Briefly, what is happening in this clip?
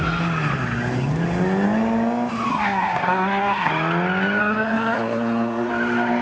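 Mitsubishi Lancer Evolution IX's turbocharged four-cylinder engine revving hard through a drift.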